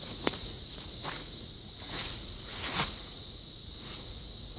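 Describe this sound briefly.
Steady high-pitched insect chorus.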